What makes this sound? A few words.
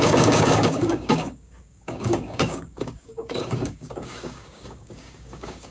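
sewing machine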